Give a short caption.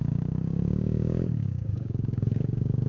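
Small single-cylinder engine of a Honda Monkey-style minibike running close by as it rides off.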